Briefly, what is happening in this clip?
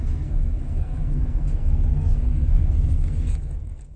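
Steady low rumble of a car driving, heard from inside the cabin: engine and road noise.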